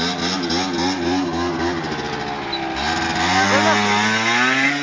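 Small motor-scooter engine revving up and down unevenly. About three seconds in, a scooter accelerates close by, its engine note rising and then holding steady.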